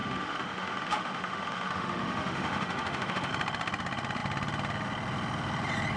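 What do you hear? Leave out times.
Kubota walking tractor's single-cylinder diesel engine running steadily while the tractor is stuck in deep mud.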